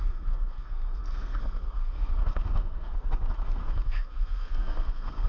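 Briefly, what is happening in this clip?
Wind rumbling on an action camera's microphone just above the sea, with water splashing against a stand-up paddleboard as it is paddled.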